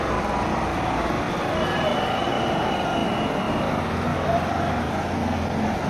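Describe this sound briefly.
Cars and SUVs of a motorcade driving past on a road at a steady traffic rumble, with voices of roadside onlookers mixed in.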